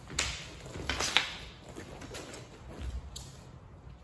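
A few short swishes and taps as a Japanese sword and its wooden scabbard are swung and moved in iai practice, the sharpest about one and a half seconds in.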